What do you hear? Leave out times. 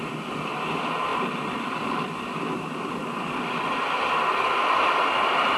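Trains running past, heard through the hiss of old videotape: first a passing train.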